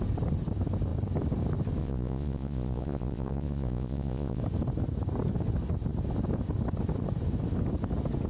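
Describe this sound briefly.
Excavator running steadily under load, heard from inside its cab, as its rotary drum cutter attachment works in the ground: a dense, even rumble.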